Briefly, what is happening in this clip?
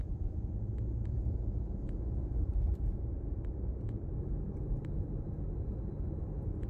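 Car cabin noise while driving.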